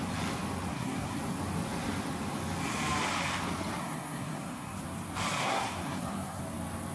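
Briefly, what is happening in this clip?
Caterpillar excavator's diesel engine running steadily under load while its boom-mounted disk grinder attachment grinds a stump.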